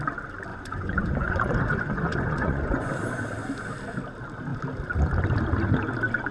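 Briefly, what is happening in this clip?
Scuba diver breathing through a regulator underwater.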